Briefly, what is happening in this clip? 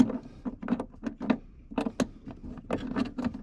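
Irregular metallic clicks and taps of a bolt being worked and threaded into the bracket of a Fox-body Mustang's manual pedal assembly, over a steady low hum.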